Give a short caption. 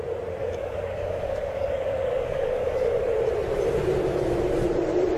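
Wind blowing in a storm.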